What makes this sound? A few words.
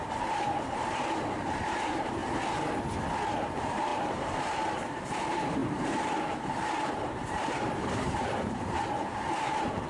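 freight train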